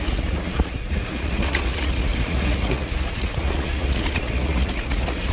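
Wind buffeting the microphone and tyres rumbling over dirt as a full-suspension mountain bike, a 2018 Rocky Mountain Instinct, descends a downhill trail at speed. Scattered clicks and rattles from the bike run through it.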